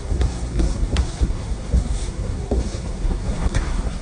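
Dry-erase marker writing on a whiteboard: faint, scattered squeaky strokes and small taps as figures are drawn.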